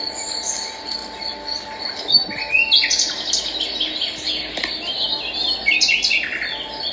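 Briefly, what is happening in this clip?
Small birds chirping and calling in repeated short phrases, over a steady, evenly pulsing high insect trill.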